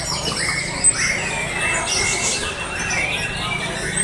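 Several white-rumped shamas (murai batu) singing at once in a contest round, many overlapping whistled and trilled phrases, with one sharp click about a second in.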